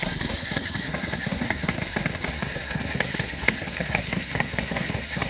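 Coventry Eagle Flying 8 motorcycle's JAP V-twin engine running steadily on its stand without revving, a fast, even beat of firing pulses.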